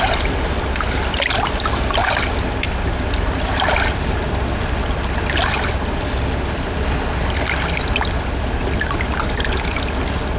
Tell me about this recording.
sitting on banks of the Mur close to the watermill